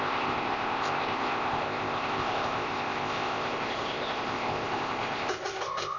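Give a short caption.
Fire trucks' horns sounding in short repeated blasts, and a siren winding up.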